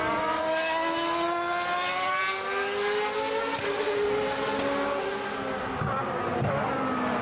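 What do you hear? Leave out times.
Formula-style single-seater race car engine running at high revs, its pitch rising and falling slowly as the throttle changes.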